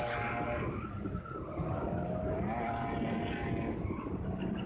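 A car engine revving hard with tyres skidding on tarmac as the car is driven through a slalom. The engine note drops away about a second in and climbs again past the middle.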